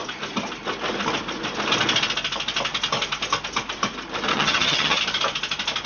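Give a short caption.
Small motorcycle with a sidecar moving at walking pace, its engine running with a fast, even putter.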